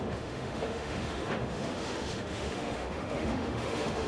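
Container freight train wagons rolling steadily past, a continuous rumble and clatter of steel wheels on the rails.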